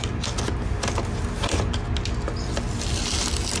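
Fingers pressing a vinyl overlay down onto a raised grille letter, making scattered light clicks and taps. Near the end comes a soft hiss as the transfer tape is peeled off the applied vinyl.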